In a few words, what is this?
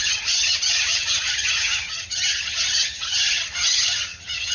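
bird flock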